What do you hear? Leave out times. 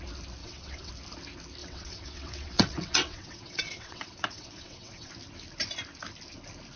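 Metal ladle clinking and scraping against a glass jar as thick eggplant-and-tomato stew is spooned in, with soft wet sounds of the sauce.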